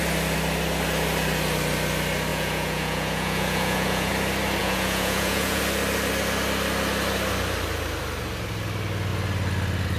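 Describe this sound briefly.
Stand-on mower engine running steadily.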